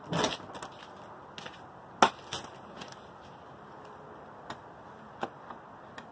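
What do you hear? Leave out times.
Light clicks and taps from hands working a black gate latch and its pull string on a vinyl fence gate.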